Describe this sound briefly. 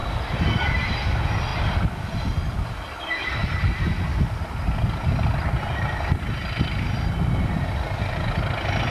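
A Class 37 diesel locomotive hauling coaches, its engine rumbling as it works round a tight curve.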